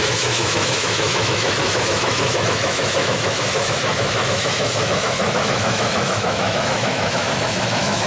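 Coal-fired steam locomotive working hard as it passes close by, its exhaust a loud, steady rushing roar.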